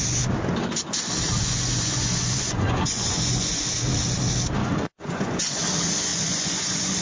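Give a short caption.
TIG welding arc on thin aluminium sheet.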